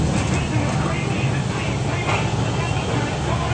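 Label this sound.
school bus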